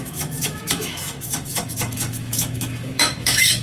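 A knife scraping and clicking against the inside rim of a metal bowl as it loosens set kalakand from the sides, with a few louder knocks about three seconds in.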